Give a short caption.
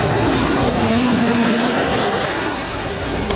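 Metre-gauge diesel railcar approaching and passing close by, its engine running and wheels clattering over rail joints.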